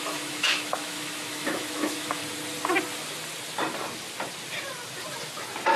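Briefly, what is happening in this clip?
Flat wooden stick spreading and scraping glue onto wood blocks: repeated sticky scrapes and clicks, with light knocks as the blocks are handled and pressed together on a plastic-sheeted bench.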